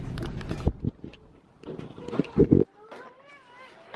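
A rubber ball thrown at the camera: a light knock about a second in, then a loud double thump of the ball striking the handheld camera a little past the middle. A short, high, wavering voice sound follows near the end.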